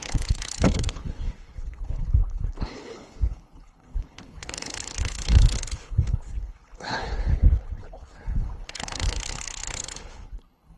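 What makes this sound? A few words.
fishing reel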